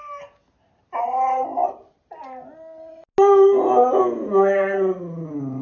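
Siberian husky 'talking' in drawn-out howling tones. A held note breaks off, two short yowling phrases follow, and then, after a sudden click, a louder, longer howl slides steadily down in pitch.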